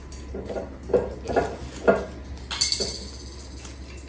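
Glass liquor bottle and plastic fittings being handled on a countertop: a few light clinks and knocks, then a brief scratchy rustle about three seconds in as a fitting is pressed onto the bottle's top.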